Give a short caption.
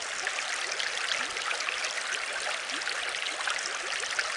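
Aquarium air bubbles bubbling in water, steady and unbroken, with many small pops and short rising blips.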